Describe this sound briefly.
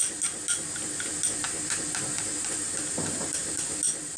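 Wooden chopsticks tapping and scraping against a small bowl as red yeast rice is pushed out of it.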